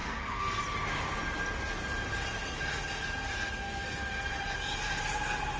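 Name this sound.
soundtrack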